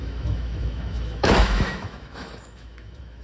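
Two shots from a .45-calibre Armscor pistol, about two seconds apart, each followed by a short echo.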